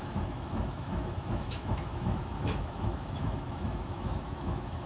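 Tram running along a city street, heard from inside the car: a steady low rumble with a few sharp clicks.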